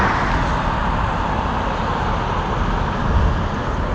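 Road traffic: a steady hiss of tyres on wet tarmac, with a passing vehicle fading away in the first second.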